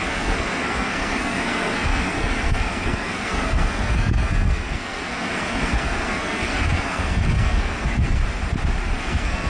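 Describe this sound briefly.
Steady airy background hiss like a room fan.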